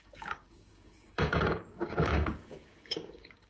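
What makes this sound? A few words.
kettle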